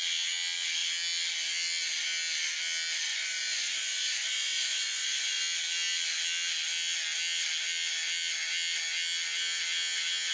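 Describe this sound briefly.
Electric shaver buzzing steadily as it cuts through beard hair, its pitch wavering slightly as it moves over the face.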